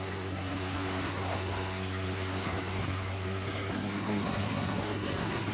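Strong wind rushing over the microphone, with the steady low hum of idling engines underneath; a second, higher engine tone joins about halfway through.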